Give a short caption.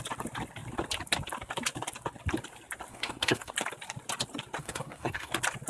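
Hail coming down, a dense, irregular patter of small sharp clicks as the hailstones strike and bounce.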